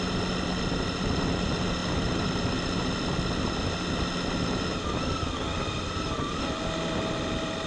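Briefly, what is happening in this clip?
Riding sound recorded on a Honda Gold Wing touring motorcycle: steady engine drone at cruising speed under continuous wind rush.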